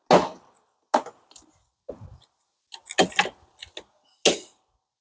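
About eight short, sharp clacks and knocks at irregular intervals as a battery booster's red clamp is worked onto the car battery's positive terminal.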